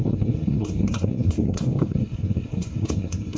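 Ceiling fan running, with its moving air fluttering in a ragged low rumble close to the microphone. From about half a second in, a quick series of sharp light clicks joins it.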